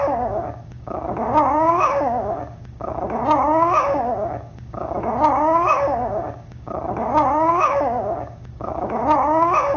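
Yorkshire terrier giving a string of drawn-out calls, a cross between a howl and a growl, each wavering up and down in pitch. They come about every two seconds, six of them in a row.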